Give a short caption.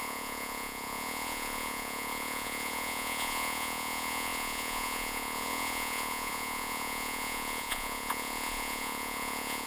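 Suzuki DR-Z400's single-cylinder four-stroke engine running as the dirt bike is ridden along a trail, its pitch rising and falling with the throttle.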